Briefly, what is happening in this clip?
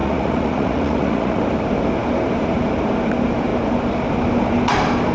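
Steady mechanical hum and noise.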